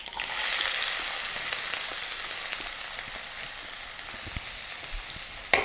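Chopped onions dropped into hot oil in a nonstick kadai, sizzling hard at first and slowly dying down, with a wooden spatula starting to stir them near the end.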